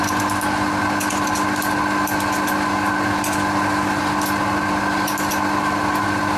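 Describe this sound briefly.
A steady mechanical hum with a light hiss. Over it come a few faint, light clicks of small metal parts as a threading insert is fitted and screwed into a lathe's quick-change tool holder.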